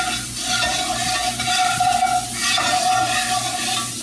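Butter melting and sizzling in a hot skillet while a spatula stirs and scrapes it around the pan, with a faint steady tone underneath. Near the end come a few sharp clacks of the spatula against the pan, the loudest sounds.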